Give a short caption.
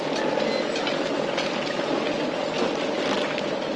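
A sailboat's engine idling steadily at the berth before casting off, with scattered light clicks and knocks from line handling on deck.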